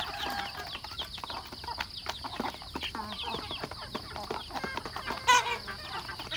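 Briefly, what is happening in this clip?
A flock of chickens and roosters clucking steadily as they feed, over many quick clicks of beaks pecking grain from plastic plates, with a few short, louder calls standing out.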